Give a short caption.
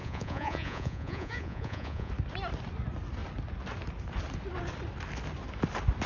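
Children's voices calling out across an outdoor soccer pitch.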